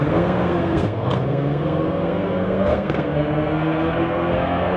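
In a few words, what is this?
car engine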